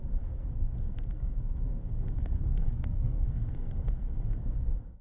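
Road and engine rumble heard inside a Suzuki Hustler kei car driving at night, a steady low drone with faint scattered ticks; it cuts in sharply and stops suddenly near the end.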